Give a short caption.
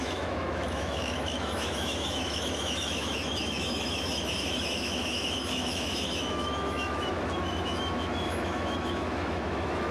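Tracked armoured vehicle driving slowly.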